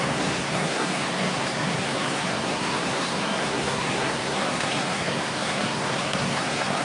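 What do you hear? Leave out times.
Steady rain falling: a dense, even hiss of drops that holds level without breaks.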